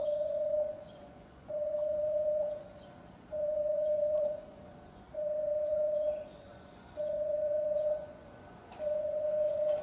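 Station platform warning tone for an approaching non-stop train: a steady single-pitched beep about a second long, repeated six times at intervals of a little under two seconds.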